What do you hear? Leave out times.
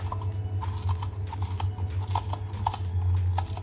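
A small kitchen knife paring the skin off a potato by hand, giving short, irregular scraping cuts over a steady low hum.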